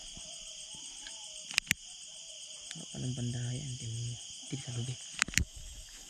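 Night insects, crickets, trilling steadily. A pair of sharp clicks comes about one and a half seconds in and another pair about five seconds in, with a low voice murmuring between them.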